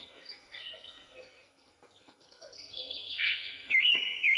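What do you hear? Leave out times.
Birds chirping, with short trilled calls coming in bursts separated by brief pauses.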